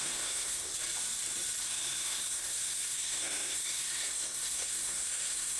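Battery-powered Geotrax toy train running along plastic track, its small geared motor giving a steady mechanical whir.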